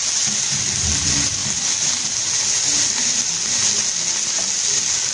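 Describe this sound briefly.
Pointed gourd strips and sliced onion frying in oil in a black wok, with a steady sizzle.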